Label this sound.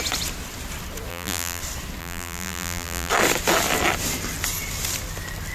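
grass rustling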